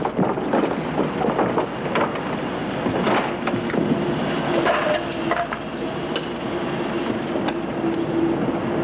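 Knocks and scuffs of people scrambling over wooden crates and climbing in through a window. A steady low hum comes in about three and a half seconds in and holds under the knocks.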